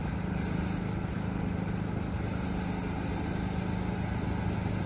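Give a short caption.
Heavy tractor-trailer's diesel engine running steadily as the truck creeps forward at low speed.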